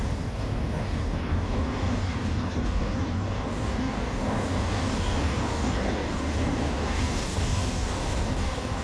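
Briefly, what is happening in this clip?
Norfolk Southern intermodal freight train's well cars loaded with containers and trailers rolling past close by at speed: a steady loud rumble of steel wheels on rail, with a faint high wheel squeal at times.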